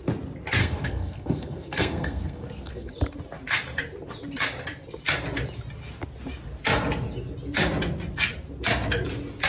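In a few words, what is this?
hammer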